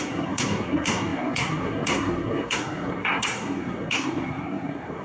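A metal ratchet clicking at a steady pace, about two clicks a second, over a steady low hum of machinery.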